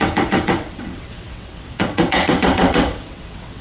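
Tin can of tomatoes tapped and scraped as it is emptied into a food processor bowl: a quick run of sharp clicks and knocks at the start, and another about two seconds in.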